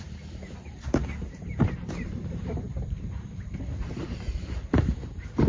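Sharp knocks of rocks being set down and knocked into place, four in all: two between one and two seconds in, and two near the end.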